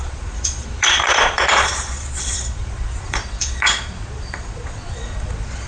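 A quick run of light clinks and rattles about a second in, lasting about a second and a half, then three single sharp clicks a little before four seconds: a small hard object knocking on a concrete floor.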